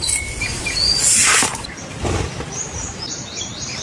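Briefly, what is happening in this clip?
Small wild birds chirping in the trees.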